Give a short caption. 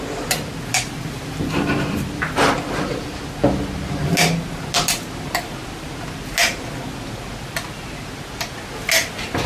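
Irregular sharp clicks of a silicone caulking gun's trigger and plunger rod being worked, mixed with light knocks as the gun and wooden blocks are handled on a steel cabinet top.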